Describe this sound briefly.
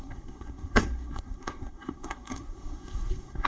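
Small irregular clicks and taps of a screwdriver and screws against a laptop's plastic drive bay as a 2.5-inch SSD is screwed in.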